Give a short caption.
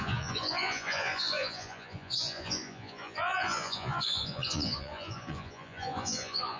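Basketball dribbled on a hardwood gym floor during live play, with knocks from the bounces.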